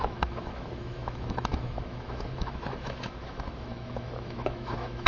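Light clicks and knocks of handling, then about five seconds in a sudden loud clank with a ringing tone that fades over about a second, like metal struck or set down hard.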